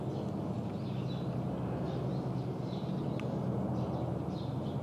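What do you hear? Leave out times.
Outdoor ambience: a steady low hum, with small birds chirping briefly now and then.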